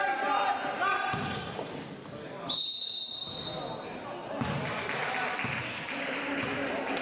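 A referee's whistle blown once, a single high, steady blast about a second long, about two and a half seconds in. A basketball bounces on the court around it.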